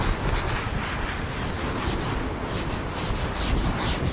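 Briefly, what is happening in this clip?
Handwriting.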